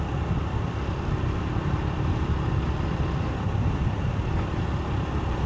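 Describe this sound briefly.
Motorbike riding noise: a steady, loud rush of wind and road noise with the engine running underneath.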